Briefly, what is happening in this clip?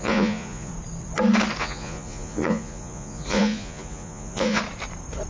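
Traditional Sarawak parang (machete) chopping into thick, very old, very hard bamboo.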